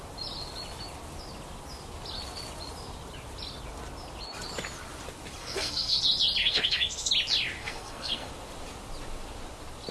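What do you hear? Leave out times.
Small songbirds chirping in a conifer wood: short high chirps here and there.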